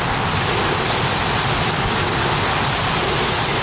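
Steady, even background hiss of outdoor ambience, with no distinct sound events.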